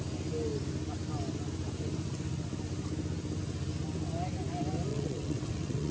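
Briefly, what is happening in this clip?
A steady low engine drone that holds even throughout.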